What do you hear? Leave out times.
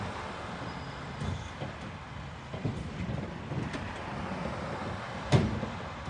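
Mack LR Heil Curotto Can garbage truck running as it creeps along the road, its engine a steady low rumble.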